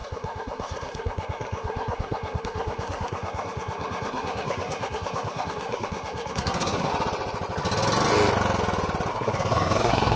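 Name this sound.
motorcycle engine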